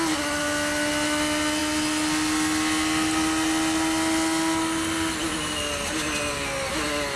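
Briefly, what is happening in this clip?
Radical race car engine heard from the cockpit at racing speed, revving high with a sequential gearbox.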